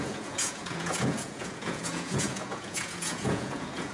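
Mechanical punch presses stamping sheet-steel drawer panels: sharp metallic press strikes about once or twice a second over the steady hum of the presses' motors and flywheels.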